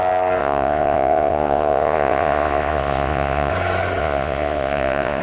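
Saab 340 twin-turboprop airliner running its General Electric CT7 engines as it moves along the ground. It gives a steady propeller drone with a stack of even tones, which blurs into a broader rush about halfway through.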